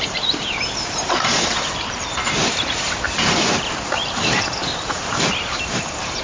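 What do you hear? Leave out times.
A cow licking a dog's face.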